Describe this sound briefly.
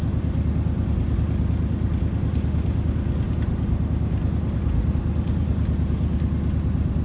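1988 Camaro IROC-Z's L98 5.7-litre V8 running as the car drives along, heard from inside the cabin.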